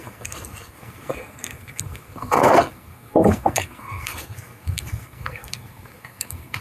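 Footsteps on dry grass and fallen leaves close by, with faint scattered crackles and two louder crunching steps about two and a half and three and a half seconds in.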